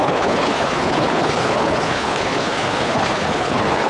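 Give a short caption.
Large fire burning.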